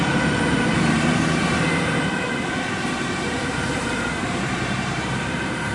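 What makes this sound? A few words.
siren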